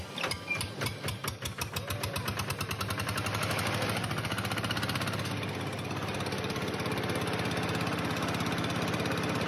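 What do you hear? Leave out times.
Kubota single-cylinder diesel engine being started.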